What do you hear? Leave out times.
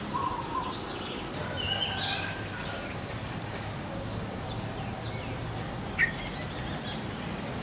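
Outdoor garden ambience fading in: birds chirping over and over in short falling notes, over a steady thin high-pitched whine and a low background hum.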